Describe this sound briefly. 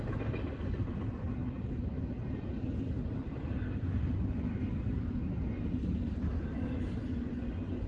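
Union Pacific intermodal stack train's double-stack container cars and trailer flatcars rolling through a grade crossing. The wheels make a steady rumble on the rails, with repeated clicks as they pass over the crossing.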